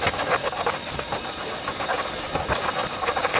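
Concrete flat shake roof tiles clacking against one another, many irregular knocks, as they are pulled off a roof conveyor and passed along for stacking, over a steady hiss.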